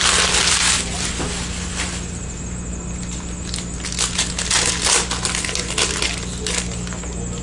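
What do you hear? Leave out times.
Foil trading-card packs being torn open and their wrappers crinkled, with cards handled and set down on a stack.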